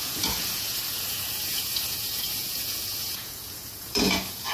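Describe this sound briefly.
Pumpkin fritters frying in hot oil with a faint, steady sizzle, while a metal slotted skimmer clinks against the pan a few times as it lifts them out.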